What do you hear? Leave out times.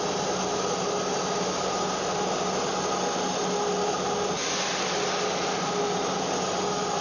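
CNC machining centre's spindle running and machining an aluminium profile: a steady high-pitched whine over grinding cutting noise.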